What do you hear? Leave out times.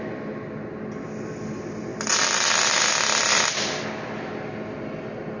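Robot-held MIG welding torch on a KUKA arm striking an arc.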